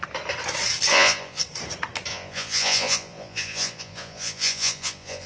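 Raw ginger root being shaved into thin slices on a hand slicer, a fairly quiet run of short, irregular scraping strokes.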